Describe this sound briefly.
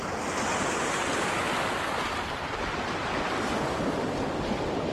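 Sea surf washing onto a shore.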